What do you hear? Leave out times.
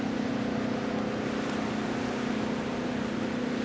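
A steady, unchanging low mechanical hum, a machine running at a constant speed.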